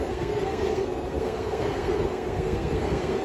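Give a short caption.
Long Island Rail Road electric commuter train sounding two short horn blasts as it approaches.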